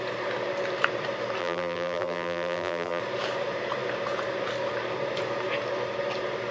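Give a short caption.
Wet licking and squelching as a mother dog cleans her newborn puppies, with scattered small clicks, over a steady hum.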